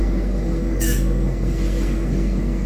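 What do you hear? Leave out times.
Steady low rumble with a constant hum running underneath, and a few faint ticks scattered through.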